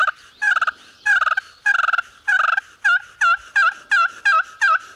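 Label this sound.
turkey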